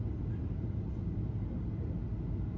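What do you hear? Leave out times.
Steady low rumble inside the cabin of a Boeing 737-800 on approach, made by airflow and the CFM56 engines with the flaps extended.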